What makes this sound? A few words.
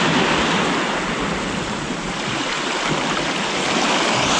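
sea waves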